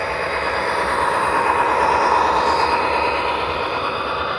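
HO-scale model passenger train rolling past, a steady rushing train sound that swells towards the middle and eases off again, with a brief thin high squeal just before three seconds in.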